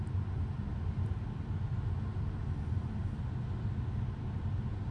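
Steady low rumble of background noise, even and unchanging, with no distinct events.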